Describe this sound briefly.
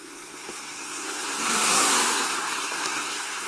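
Sea waves surging in one slow swell.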